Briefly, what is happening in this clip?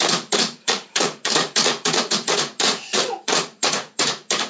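Small toy figures banged repeatedly on the top floor of a wooden dollhouse.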